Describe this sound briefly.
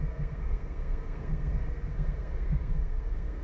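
Off-road vehicle driving slowly on a rough dirt track, heard inside the cabin: a steady low engine-and-tyre rumble that swells and eases with the bumps.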